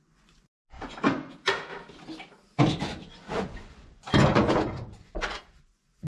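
Handling noise from work on a car's interior: after a second or so of quiet, four short bouts of knocking and scraping as hard trim parts are moved about.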